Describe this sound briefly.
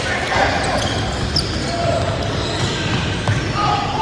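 Basketball bouncing on a hardwood gym floor during play, with scattered sharp strikes. Voices of players and onlookers mix in, and the sound echoes in the gym.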